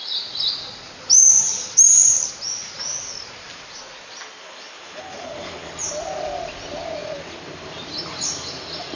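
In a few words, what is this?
birds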